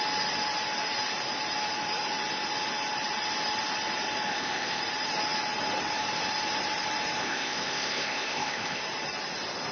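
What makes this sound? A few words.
machinery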